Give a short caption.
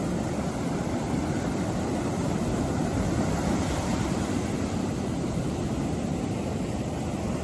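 Ocean surf breaking and washing up the beach: a steady rumbling rush with louder swells a few times as waves break.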